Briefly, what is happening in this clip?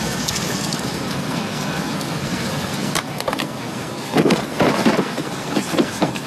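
Steady outdoor background hiss.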